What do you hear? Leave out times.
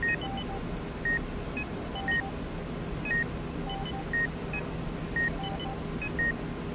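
Patient heart-monitor beeping.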